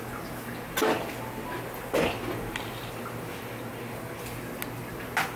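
Three short, sharp knocks, about a half, one and a half and five seconds in, with a few fainter ticks, over a low steady room hum.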